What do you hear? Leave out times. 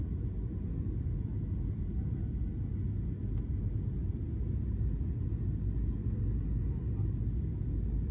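Steady low rumble of a Ryanair Boeing 737's jet engines and airflow heard inside the cabin on final approach.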